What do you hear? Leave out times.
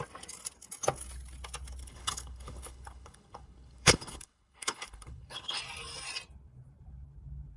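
Hand work on a pressed-steel toy car: irregular scraping and rubbing strokes with clicks and light clinks of small metal parts.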